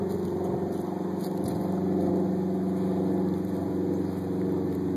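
A steady, low mechanical hum with a constant pitch, like an engine running at idle.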